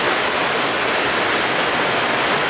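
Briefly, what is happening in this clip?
Steady rushing noise that swells and eases slowly, with no distinct events.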